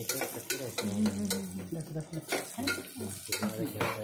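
A spoon stirring and scraping onions and red chili powder frying in oil in a pressure cooker pot, with repeated sharp scrapes and clicks against the pot over the sizzle of the oil.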